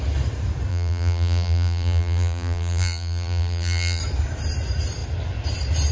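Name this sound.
freight train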